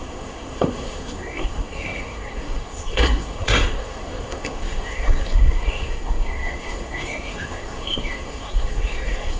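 Kitchen knife slicing tomatoes and knocking on a wooden log cutting board, a few scattered knocks with the two loudest about three to three and a half seconds in. Birds chirp in short calls between the cuts.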